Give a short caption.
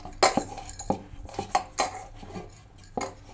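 Gulab jamun dough being kneaded by hand in a stainless steel bowl: irregular clinks and knocks of the steel bowl and the bangles on the kneading wrist.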